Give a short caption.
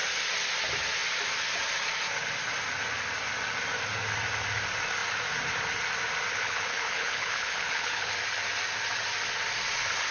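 Water sizzling and boiling in hot ghee with fried onions in an aluminium pot, a loud steady hiss.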